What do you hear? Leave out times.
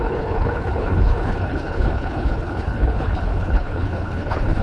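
Stuttgart GT4 articulated metre-gauge tram running, heard from inside its passenger compartment: a steady low rumble from wheels on track with a few steady whining tones over it and an occasional faint click.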